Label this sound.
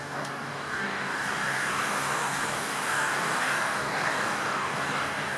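engine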